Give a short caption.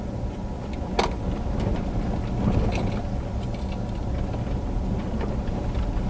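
Vehicle driving on a dirt road, heard from inside the cabin: a steady low rumble of engine and tyres on the gravel surface, with a few sharp clicks.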